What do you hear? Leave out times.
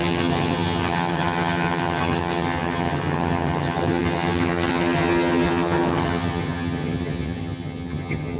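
Small waves breaking on a sandy beach and washing up the shore.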